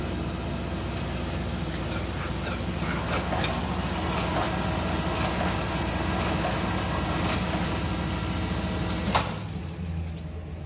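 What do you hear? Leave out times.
Sunnen cylinder honing machine running final finishing strokes with fine stones in an oil-flooded engine bore.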